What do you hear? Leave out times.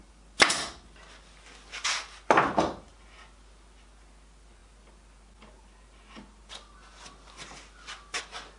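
Wooden parts handled on a workbench: a few light clicks.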